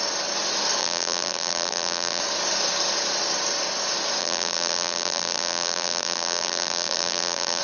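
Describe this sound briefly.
Film projector running: a steady mechanical whirr with hiss and a faint constant hum.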